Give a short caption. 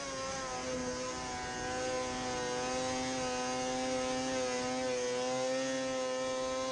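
Modified 2006 Ski-Doo Rev 600 snowmobile's two-stroke twin engine running hard at a steady high pitch while the sled skims across open water.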